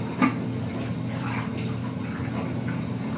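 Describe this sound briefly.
Pet turtle feeding in shallow water: small splashes and scattered clicks.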